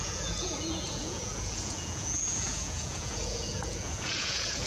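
Forest ambience: a steady high insect drone that swells briefly about two and a half seconds in, over a low rumble, with a short rustling burst near the end.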